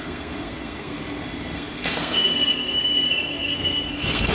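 Munich U-Bahn train's sliding doors closing: a sudden hiss of air about one and a half seconds in, then a steady high warning beep for about two seconds, then a loud thump as the doors shut.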